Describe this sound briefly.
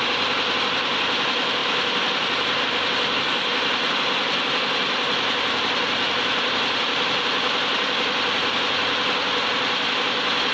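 Four-servo single paper-straw packing machine running, a steady, even mechanical noise with a constant hum under it.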